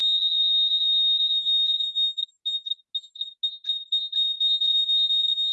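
High-pitched audio feedback whistle on a video call: one steady tone that breaks up into short stuttering pieces a little over two seconds in. It is typical of two devices in the same room with their sound on, which is what the host suspects.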